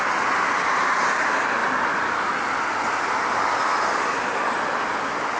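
Steady rushing road noise of passing traffic, swelling about half a second in and slowly easing, then cutting off abruptly at the end.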